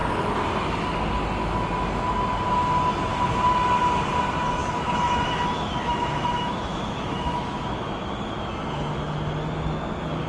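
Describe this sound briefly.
Steady wind and road noise from riding an electric bike in city traffic.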